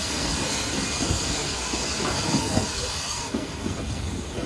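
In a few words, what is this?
steam locomotive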